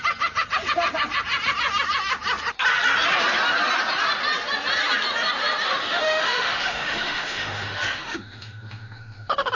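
Laughter: a quick run of 'ha-ha' pulses for nearly three seconds, then a loud, even rushing noise for about five seconds, and another short burst of laughter near the end.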